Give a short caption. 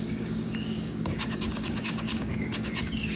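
Scratch-off lottery ticket being scratched with the edge of a metal challenge coin: a faint, quick run of scraping strokes as the coating is rubbed off the number spots.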